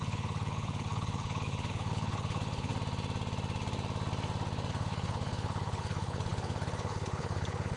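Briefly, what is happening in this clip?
Engine of a Ferrari two-wheel walking tractor fitted with a BCS rotary tiller, running steadily.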